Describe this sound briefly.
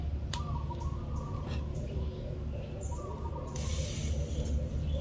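Small birds chirping in short, repeated calls over a low steady hum.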